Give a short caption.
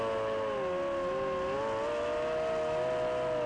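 Electric motors and propellers of an FPV drone heard from its onboard camera.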